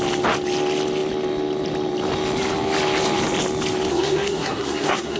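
ATV engine running steadily at a constant pitch, with wind noise.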